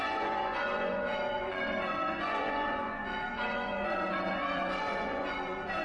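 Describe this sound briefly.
Church bells ringing on and on, many strokes following close on one another so that their tones overlap into a dense ring.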